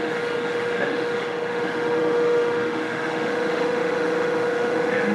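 Metal lathe running steadily: a constant machine hum with one held tone.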